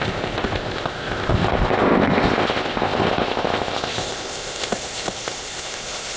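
Steady rain falling on a forest floor of dead leaves, with many single drops ticking close by. A louder stretch of rustling noise swells up about one and a half seconds in and dies away about two seconds later.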